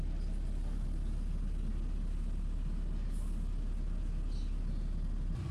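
Double-decker bus's diesel engine running with a steady low rumble, heard from inside the bus. About five seconds in, the engine note shifts and grows louder as the bus moves off.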